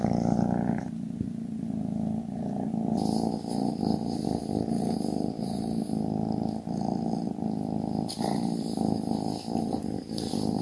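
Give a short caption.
Tabby kitten purring steadily, without a break.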